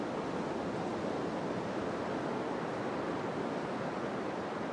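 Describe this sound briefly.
Sea surf breaking on a beach, a steady wash of waves.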